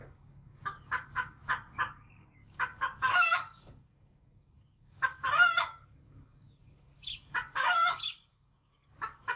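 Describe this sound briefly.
Chickens clucking and cackling in repeated runs.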